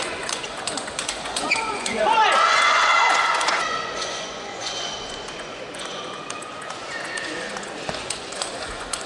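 Table tennis ball clicking off bats and the table during a rally. About two seconds in, as the point ends, comes a loud voiced shout lasting about a second and a half. Near the end the clicks of the next rally start up.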